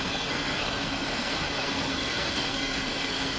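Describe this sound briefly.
Empty Norfolk Southern coal hopper cars rolling past on the rails: a steady, loud rumble and clatter of wheels over track, with high steady whining tones running through it.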